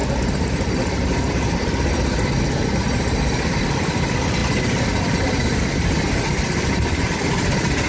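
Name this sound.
train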